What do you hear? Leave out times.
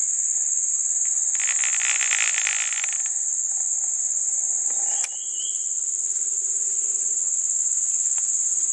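Steady high-pitched drone of an insect chorus in forest.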